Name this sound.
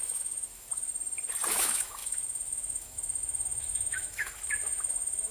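water splashing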